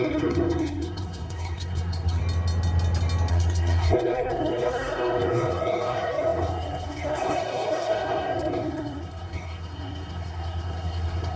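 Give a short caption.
Railroad crossing bell ringing rapidly over the low rumble of approaching Union Pacific diesel freight locomotives.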